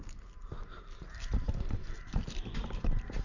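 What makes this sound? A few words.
footsteps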